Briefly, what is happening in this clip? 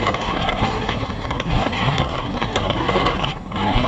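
3D-printed HO-scale toy train rolling over 3D-printed plastic track, a continuous rattling, scraping rumble picked up by a camera riding on the train.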